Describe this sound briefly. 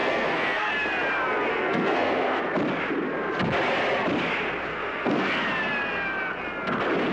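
Heavy rifle gunfire. A few scattered shots come first.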